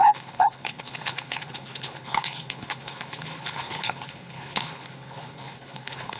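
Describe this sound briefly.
Close-miked eating sounds: scattered wet clicks and lip smacks as meat is picked off chicken bones.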